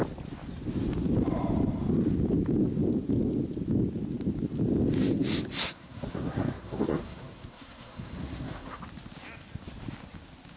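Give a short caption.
Crunching footsteps in snow.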